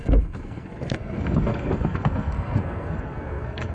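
Rumbling handling noise on a phone microphone as it is moved about, with several scattered knocks and clunks, the loudest about a third of a second in.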